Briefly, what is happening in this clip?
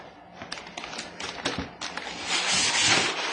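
Clear plastic packaging bag rustling and crinkling as it is handled and pulled off, in long stretches, with short clicks and a couple of knocks from the parts in the box.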